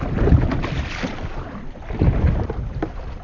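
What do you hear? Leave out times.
Wind buffeting the microphone and water slapping against the hull of a small anchored boat, in uneven gusts with no engine running.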